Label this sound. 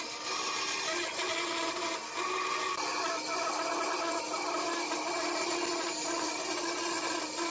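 bandsaw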